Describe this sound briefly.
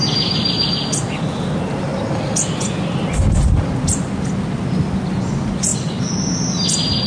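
Birds chirping in short, high calls.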